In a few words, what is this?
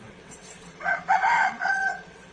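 rooster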